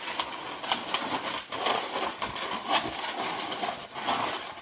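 Inflated latex 350 twisting balloon being squeezed and twisted by hand: irregular rubbing and scraping of the latex against the hands and against itself.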